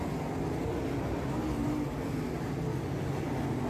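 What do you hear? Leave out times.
A field of dirt super late model race cars running at racing speed around the oval, their V8 engines making a loud, continuous engine noise that holds steady throughout.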